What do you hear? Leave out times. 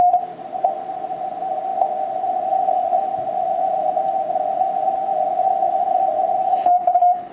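Morse code (CW) keyed on the 20-metre band, coming from an Icom HF transceiver's speaker. It is a dense run of beeps near one mid pitch over light hiss, with short breaks a few times.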